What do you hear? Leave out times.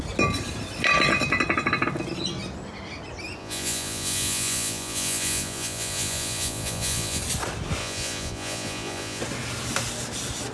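Brake work on bare metal parts.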